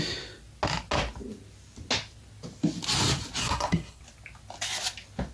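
Hands setting clear plastic boxes and a bottle down on a wooden model bridge deck to weigh it down. A few sharp knocks and taps, the loudest about half a second in, with rustling and rubbing between them.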